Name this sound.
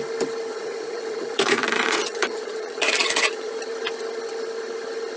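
cordless drill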